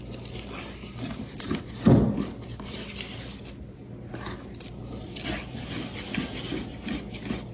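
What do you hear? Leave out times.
Rice-flour batter being stirred by hand in a mixing bowl: a utensil scraping and rubbing around the bowl, with scattered sharper knocks of the utensil against the bowl's side.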